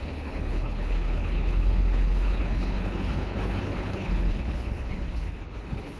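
Bus engine rumbling low as the bus creeps forward across the ferry's steel vehicle deck, heard from inside the cab; it swells about half a second in and then eases off. A single sharp knock sounds near the end.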